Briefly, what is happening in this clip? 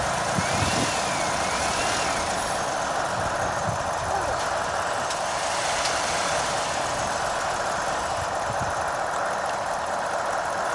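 Simulated diesel engine idling from a Huina 1593 RC excavator's built-in sound module.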